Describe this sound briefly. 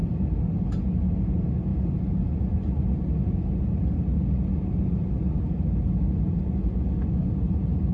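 Cabin noise of a jet airliner taxiing: a steady low rumble of the engines at idle and the aircraft rolling along the taxiway, heard from inside the cabin.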